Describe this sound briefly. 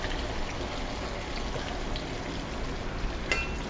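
Sliced beef coated in turmeric and salt deep-frying in hot oil in a wok, a steady sizzle, being fried until fairly crisp.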